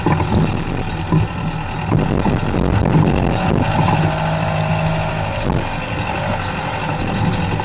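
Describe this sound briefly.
Skoda Octavia TDI front-wheel-drive hatchback driving over a sandy, bumpy forest track, heard close to the front wheel: steady tyre and road rumble with scattered thumps as the wheel and suspension go over bumps.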